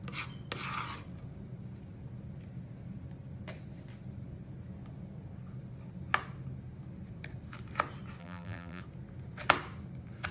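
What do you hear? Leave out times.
Kitchen knife chopping green chili peppers on a plastic cutting board.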